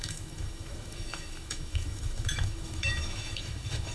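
Flour tortilla wrap being folded and rolled by hand on a plate: soft handling and rustling of the tortilla, with scattered light clicks and a few brief clinks against the plate around three seconds in.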